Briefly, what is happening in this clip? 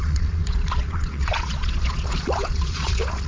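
Water splashing in short bursts as a hooked barbel thrashes at the surface and is drawn into a landing net.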